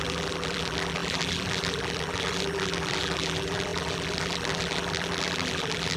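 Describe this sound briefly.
Steady rushing noise with a faint hum that wavers slowly up and down in pitch.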